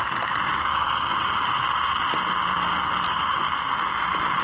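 Steady static hiss from a signal tracer's speaker as its probe is held on a transistor radio's audio output stage, with no station signal coming through. A few faint clicks come from the probe tip touching the circuit, and a faint low hum comes in about halfway through.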